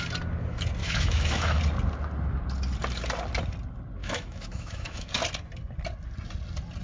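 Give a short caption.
Rocks and rubble shovelled into a steel wheelbarrow: stones clatter and clink irregularly as they land in the metal tray, and shovel blades scrape through the gravel.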